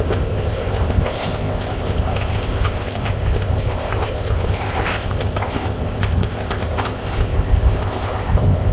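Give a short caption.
A boat engine running steadily with a low drone, with scattered scrapes and clatter of a plastic dustpan scooping fish and crabs off the deck.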